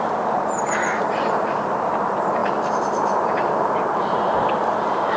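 Outdoor birds calling over a steady background noise: scattered short calls, a high chirp about half a second in and a quick run of high chirps about halfway through.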